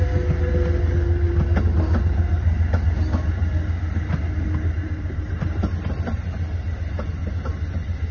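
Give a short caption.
Amtrak passenger train approaching and passing close by.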